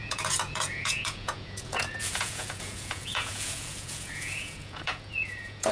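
A steel kitchen knife clinking against a ceramic bowl and tapping and scraping on a plastic cutting board: a quick run of sharp clicks, then a scrape, then a few scattered knocks as the knife is set down and a jar is picked up.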